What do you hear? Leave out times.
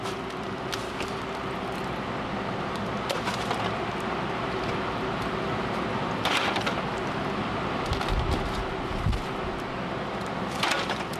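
Weathered wooden lap siding being prised off a shed wall with a hand tool.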